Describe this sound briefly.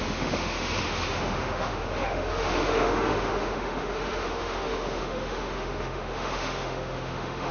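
Canal tour boat's motor running with a steady low hum, under water splashing along the hull and wind buffeting the microphone.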